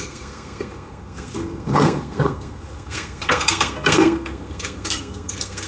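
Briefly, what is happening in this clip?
Metal clinking and clicking as a steel battery hold-down bracket, anchor bolts, nuts and washers are handled and fitted in a sheet-metal battery box. The clinks come in scattered clusters.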